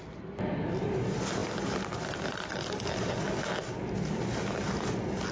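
Thin plastic carrier bag rustling and crinkling as hands untie and pull it open around a takeaway food container, starting about half a second in and running on steadily.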